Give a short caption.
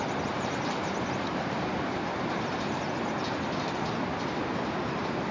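Mountain river rushing over rocks, a steady unbroken rush of white water.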